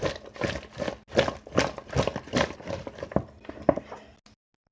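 Raw cauliflower florets tossed by gloved hands in a plastic bowl to coat them in an egg, milk and flour batter: irregular soft knocks, about two to three a second, that stop abruptly near the end.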